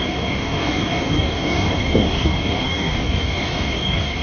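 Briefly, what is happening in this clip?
Kawasaki–CRRC Qingdao Sifang C151A metro train pulling in alongside the platform and slowing to a stop.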